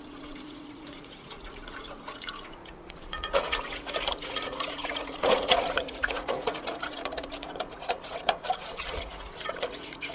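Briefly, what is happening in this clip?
Hand-washing a metal camp pot: water splashing and dripping, with the pot clanking and being scrubbed.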